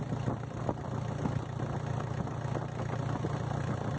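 Toyota 1KZ-TE 3.0-litre four-cylinder turbo-diesel idling steadily with a rapid diesel clatter, running smoothly on freshly fitted injectors with the intake pipe to the turbo still off.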